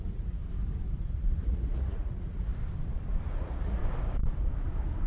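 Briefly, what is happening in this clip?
Airbus A350-1000 airliner with Rolls-Royce Trent XWB engines landing, a loud jet rumble as it touches down and rolls out.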